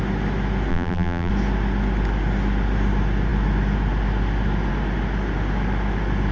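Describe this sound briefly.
CrossCountry Voyager diesel multiple unit's underfloor diesel engines running at idle with a steady low drone.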